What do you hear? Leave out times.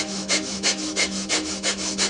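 Rapid rhythmic breathing through the nose, breath of fire.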